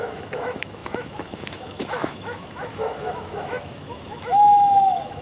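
A single clear, steady hoot lasting nearly a second, like an owl's call, about four and a half seconds in. It sits over faint night sounds made of scattered small clicks and rustles.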